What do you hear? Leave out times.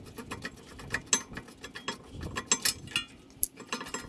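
A 14 mm ratcheting wrench clicking in quick runs as it backs out the rear brake caliper mounting bracket bolts.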